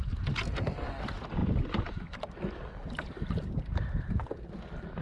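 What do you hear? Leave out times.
Scattered clicks, knocks and rustles of a landing net and fishing pliers being handled as a lingcod is worked free of the mesh, over a low rumble of wind on the microphone.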